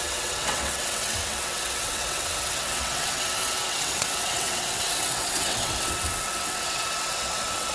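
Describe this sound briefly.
Roomba robot vacuum running on a hardwood floor: a steady whirring hiss with a thin high whine, broken by a few sharp knocks.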